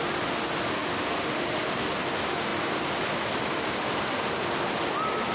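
Waterfall rushing steadily, a loud even roar of falling water, with a brief high chirp near the end.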